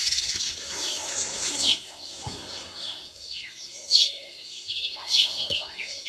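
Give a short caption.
Small birds chirping busily in the trees, a steady run of short, high chirps, with a few soft knocks in between.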